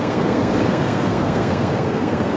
Rue des Tribunaux, Saint-Omer, France - St-Omer-Cathédrale
Cathédrale de St-Omer - intérieur
Jour de grand vent
ambiance.